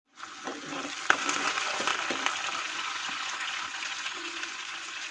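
Sliced onions sizzling in plenty of hot oil in a steel kadai, with a metal ladle stirring and clicking against the pan; one sharp clack a little over a second in.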